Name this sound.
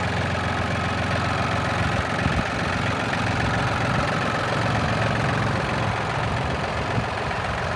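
tractor engine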